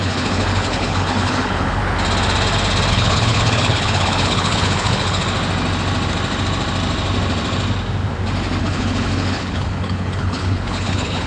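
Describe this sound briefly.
Steady low rumble of a large engine running, as of a truck or heavy machine, over general street noise.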